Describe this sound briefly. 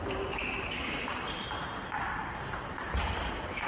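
Table tennis rally.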